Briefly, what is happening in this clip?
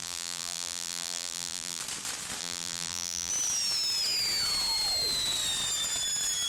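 Ground fountain firework spraying sparks with a steady hissing crackle.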